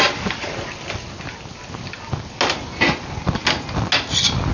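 Metal kitchen utensils clicking and scraping against a cooking pot and foil-wrapped stuffed bell peppers as they are moved about. It is quiet at first, then from about halfway comes a run of sharp clicks and taps, roughly six.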